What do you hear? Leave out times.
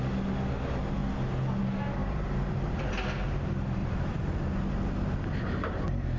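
Honda CB650R's inline-four engine running steadily at low revs while the bike rolls slowly.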